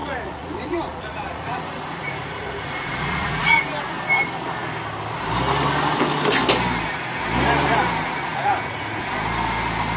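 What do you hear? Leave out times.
Jeep Wrangler Rubicon engine revving in repeated rising and falling surges as the Jeep crawls over tree roots, its rear tyre hanging up on a root.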